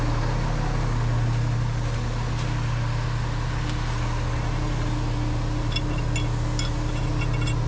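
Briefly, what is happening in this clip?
Roll-off garbage truck's diesel engine running steadily.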